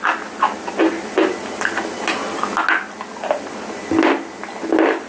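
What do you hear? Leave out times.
Piece of white shele stone bitten and chewed right at a lapel microphone: an uneven run of about fifteen sharp, dry crunches.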